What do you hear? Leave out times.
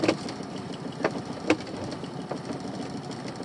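Small boat's engine idling steadily.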